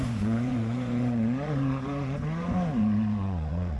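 Off-road 4x4's engine revving under load as it climbs a muddy track, its pitch rising and falling as the throttle is worked, then dropping sharply about three seconds in.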